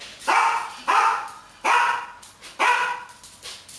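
Medium-sized mixed-breed dog barking four times, roughly a second apart.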